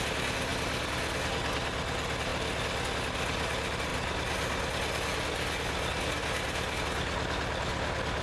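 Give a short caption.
1948 Farmall H tractor's four-cylinder gasoline engine running.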